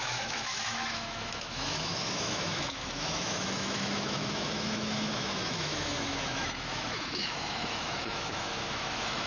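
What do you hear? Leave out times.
Rear-loader garbage truck's diesel engine working its packer hydraulics.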